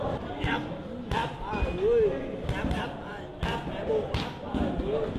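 Sharp, irregular strikes of gloves and kicks landing on pads and heavy bags, coming every half second to a second, with short voiced calls between them.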